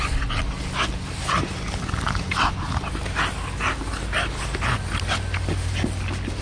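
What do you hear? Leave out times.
Blue Staffordshire bull terrier panting while mouthing and chewing an old boot, with scattered short clicks and rustles throughout.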